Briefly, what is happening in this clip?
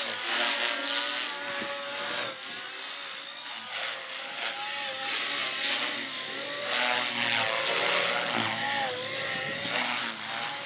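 Gaui X3 electric radio-controlled helicopter flying aerobatics: the whine of its motor and rotor keeps rising and falling in pitch as it manoeuvres.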